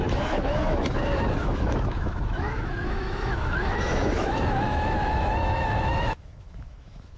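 Traxxas XRT electric RC monster truck at speed, heard from a camera mounted on it: the brushless motor and drivetrain whine, rising and falling with the throttle, over a noisy rush of tires and spray in snow. The sound stops abruptly near the end, leaving a much quieter outdoor hiss.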